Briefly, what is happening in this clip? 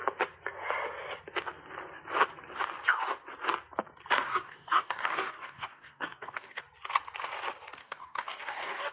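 Frozen mango-flavoured ice being bitten and chewed in big bites: a dense, irregular run of sharp crunches.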